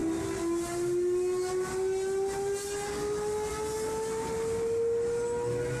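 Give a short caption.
800 hp electric motor of a whole-tree disc chipper spinning up on a soft starter: a loud whine that climbs slowly and steadily in pitch, over a steady hiss.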